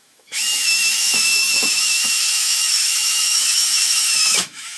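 Vex minibot's small electric motors whining steadily through a high 5-to-1 gear reduction as the robot climbs the pole. The whine starts about half a second in and cuts off suddenly near the end.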